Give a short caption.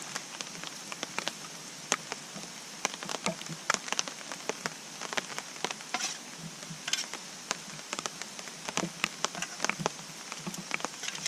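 Rain falling on a tarp: a steady hiss with many irregular drop taps.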